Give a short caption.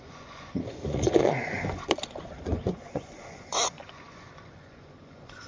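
Handling noise as a catfish rod is pulled from its holder in a john boat and the hook is set.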